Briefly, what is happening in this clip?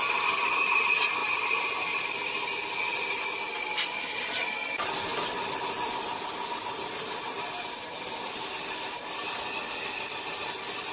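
Bandsaw running and cutting a curve through a thick softwood block.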